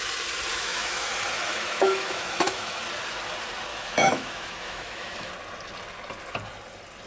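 Freshly chopped tomatoes hitting hot oil and fried onions, garlic and peppers in a stainless pot: a sizzle that is loud at first and fades over the following seconds. A wooden spatula stirs them in, with a few knocks against the pot; the loudest comes about four seconds in.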